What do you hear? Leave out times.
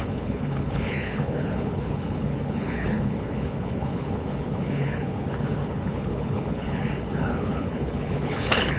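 Hands working planner sticker sheets and paper.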